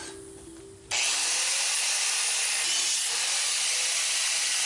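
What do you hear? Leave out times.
Angle grinder with a cut-off wheel cutting into the steel of a 20-pound propane tank, in two long steady runs with a short pause and spin-down between them.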